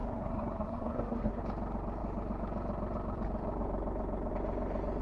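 Seat Cordoba's 1.4 TDI three-cylinder diesel (AMF engine) idling steadily, still warming up after a cold start in freezing-point weather.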